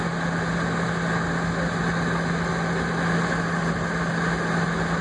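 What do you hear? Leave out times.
Jet airliner cabin noise while taxiing: a steady rush of the engines at idle and the cabin air, with a constant low hum.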